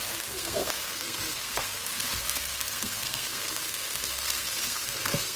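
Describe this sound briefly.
Green beans, ground beef, bell pepper and onion sizzling in a hot nonstick wok, with a steady frying hiss.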